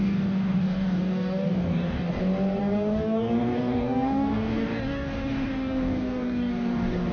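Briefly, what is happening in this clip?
BMW S1000RR inline-four engine running at high revs, heard from onboard with wind rush.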